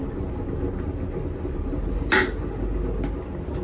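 A single sharp knock about two seconds in: a metal spoon struck against the wooden mortar as food is spooned into it. Under it there is a faint, steady low hum.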